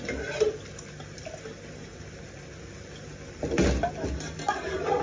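A metal ladle clanking and scraping against a cooking pot and wok while stirring beef. Several light clinks, with the loudest ringing clank about three and a half seconds in.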